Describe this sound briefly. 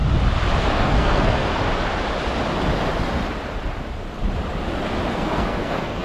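Sea waves breaking and washing up on a sandy beach.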